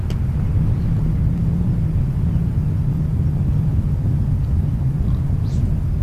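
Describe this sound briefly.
Wind rumbling on the microphone: a steady low rumble.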